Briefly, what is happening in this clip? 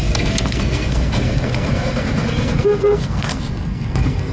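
Steady low rumble of engine and road noise inside a moving car's cabin.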